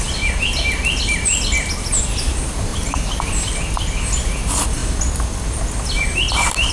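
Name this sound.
songbird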